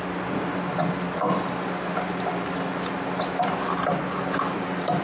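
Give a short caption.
Screwdriver turning the mounting screws of a DTG printer's print head on the metal carriage: a handful of small, sharp clicks and taps.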